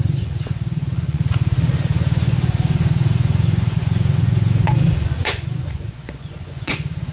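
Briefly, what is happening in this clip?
Coconut husk being torn off by hand with crackling fibres.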